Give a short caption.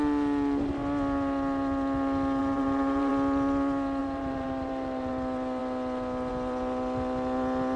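A Kawasaki ZX-6R's inline-four engine running under way at high revs.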